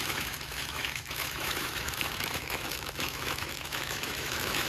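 Zip-top plastic bag crinkling continuously as it is shaken and squeezed in the hands to coat the crappie pieces inside with mustard.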